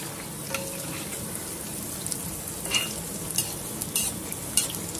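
Jackfruit-and-semolina fritters deep-frying in hot oil in a kadai, with a steady sizzle. A steel spoon turning them over gives several light clicks against the pan.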